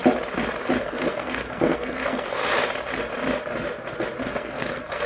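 Electric hand whisk running, its twin beaters creaming butter, peanut butter and sugar into a soft, thick mix in a glass bowl. A steady motor whir with irregular knocks as the beaters churn the mix.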